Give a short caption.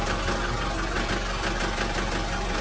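Vehicle engine idling steadily.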